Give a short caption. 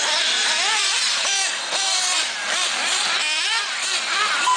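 Several 1/8-scale RC buggies' small nitro engines whining and revving, their overlapping pitches rising and falling as they race.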